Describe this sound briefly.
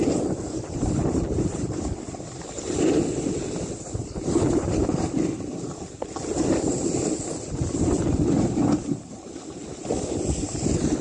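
A snowboard sliding and scraping over snow during a descent, with wind buffeting the microphone.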